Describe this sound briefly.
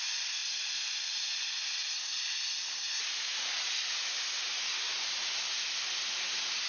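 Car wash water spray hissing steadily against the car.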